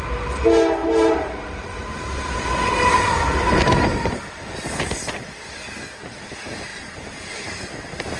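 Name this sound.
freight train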